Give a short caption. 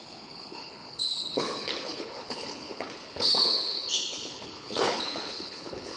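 Badminton rally: rackets strike the shuttlecock with sharp cracks and court shoes squeak on the court floor, echoing in a large hall.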